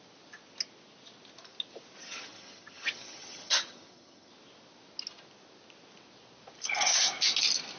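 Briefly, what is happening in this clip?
Small metal parts handled by hand at an exhaust spring tensioner and its hooks.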